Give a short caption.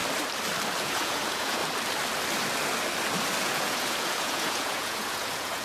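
Small sea waves lapping and washing among rocks and stones at the water's edge: a steady hiss of water that swells and eases gently.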